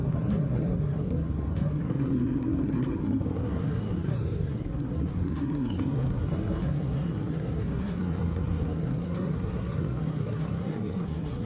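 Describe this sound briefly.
Forklift engine running as the truck is driven and worked: its speed rises and falls repeatedly.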